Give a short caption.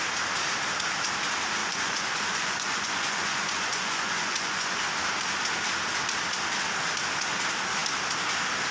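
Powerlooms running: a dense, steady mechanical clatter that doesn't let up.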